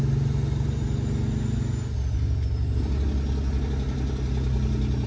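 Diesel semi-truck engine running with a steady low drone, dipping slightly a little over one and a half seconds in, with a faint high whine that slowly rises and falls above it.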